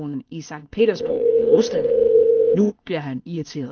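A telephone line tone heard over the call: one steady tone at a single pitch, lasting about two seconds, as the call is put through before anyone answers. A voice talks before, during and after the tone.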